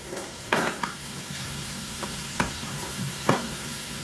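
Seafood and steak sizzling on an electric hot pot's grill plate, a steady hiss, with a few short clicks as chopsticks work in the broth pot.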